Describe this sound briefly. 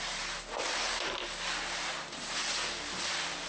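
Cloth mop wiped back and forth over bare wooden floorboards.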